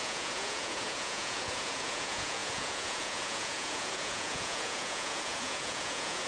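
Mountain waterfall pouring into a rock pool: a loud, steady rush of falling water.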